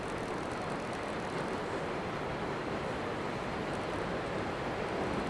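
NYC Subway R62 train running on an elevated steel line: a steady running noise with no distinct clanks or horn.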